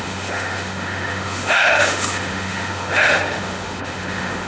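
Two short, sharp breaths close to the microphone, the first the louder, about a second and a half apart, over a steady low hum.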